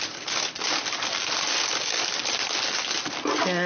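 Packaging crinkling and rustling as items are handled, a dense run of small crackles lasting about three and a half seconds. A woman's voice starts near the end.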